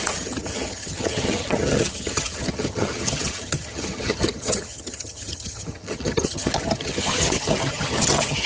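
Rustling and crackling of gloved hands working through frosty moss and dry leaf litter to pull up mushrooms, with scattered small snaps and clicks, the sharpest two about one and a half seconds in and near the end.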